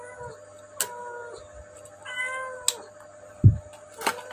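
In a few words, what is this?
cat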